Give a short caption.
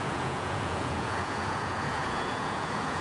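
JR Hokkaido KiHa 150 diesel railcar pulling out of the platform and passing close by, its diesel engine running under power with steady engine and running-gear noise.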